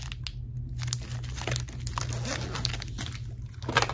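Plastic packets and wrappers crinkling and rustling as they are handled inside a small zippered pouch, with scattered light clicks and taps and a sharper click at the very end.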